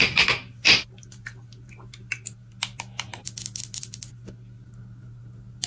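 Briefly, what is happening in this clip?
Hands with long acrylic nails tapping, clicking and scraping on plastic skincare bottles and jars as they are picked up and opened.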